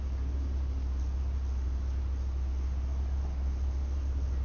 Berlin Wall of Sound, tractor at Rudow border 080909